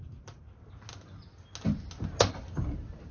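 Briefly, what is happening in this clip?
Wood fire crackling in a woodstove: irregular sharp pops over a low steady rumble.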